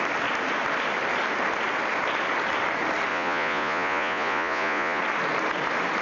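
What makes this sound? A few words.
applause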